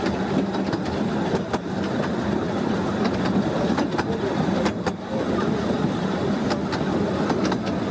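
15-inch gauge railway carriage wheels rolling over the track, a steady rumble broken by irregular clicks as the wheels cross rail joints and pointwork.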